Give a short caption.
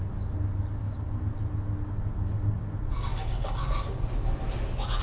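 Teeth being brushed with a manual toothbrush.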